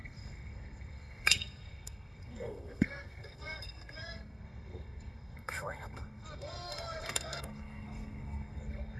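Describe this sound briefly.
Baseball game sounds: a few sharp ball impacts.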